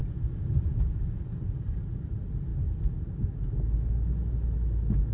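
Steady low rumble of a car's engine and tyres heard inside the cabin while driving on a slushy, snow-covered road. The deepest part of the rumble grows louder about three and a half seconds in.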